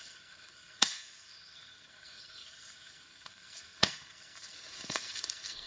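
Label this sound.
impacts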